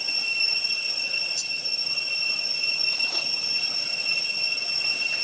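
Cicadas droning in the trees: one loud, steady, high-pitched whine held without a break, over a faint hiss.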